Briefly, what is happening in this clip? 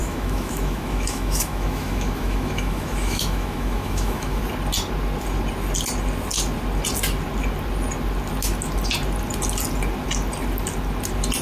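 Fingers kneading rice into a wet coconut fish curry on a steel plate: soft, irregular wet squishes and clicks.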